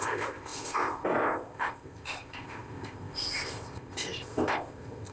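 Brass rice bowls, lids and spoons clinking and knocking on a dining table as rice is dished out. Two louder short sounds stand out, one about a second in and one near the end.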